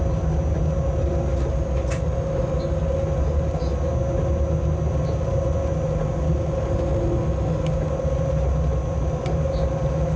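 Cab noise of a locomotive running on its own along the track: a steady low rumble with a constant mid-pitched hum over it and a few faint clicks.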